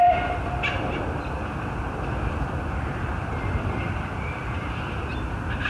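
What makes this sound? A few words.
ambience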